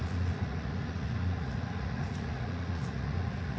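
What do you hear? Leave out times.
Trading cards being handled and slid one behind another, giving scattered faint clicks and ticks, over a steady low hum.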